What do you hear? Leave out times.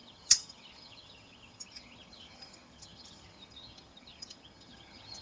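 Small metal brake-pad hardware clips clinking and ticking as they are handled and a bent tab is straightened.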